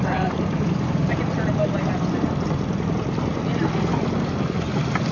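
Small boat motor running steadily at low throttle, a constant low drone.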